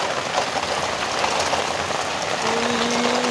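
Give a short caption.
Steady rain falling on wet gravel, a dense even patter of drops.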